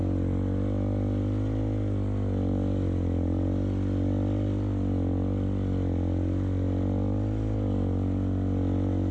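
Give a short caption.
2004 Yamaha Bear Tracker ATV's single-cylinder four-stroke engine, breathing through an FMF aftermarket exhaust, running under way, its pitch rising and falling a little with the throttle.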